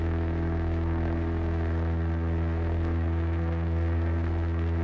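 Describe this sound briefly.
Light aircraft engine and propeller running steadily in cruise flight, heard from inside the cockpit as a loud, even drone that holds one pitch throughout.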